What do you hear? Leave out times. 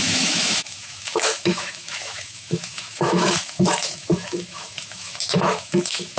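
Small prawns sizzling in oil in a nonstick frying pan, stirred with a wooden spatula.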